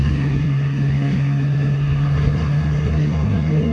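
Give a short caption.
Sport motorcycle engine running hard at track speed, heard up close from a camera on the bike.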